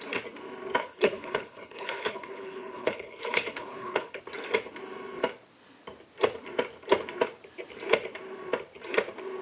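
Western Electric 500 telephone's rotary dial being wound and let spin back, digit after digit, each return sending a rapid run of clicks over a low whir as it pulses out a call, with a short pause about five and a half seconds in.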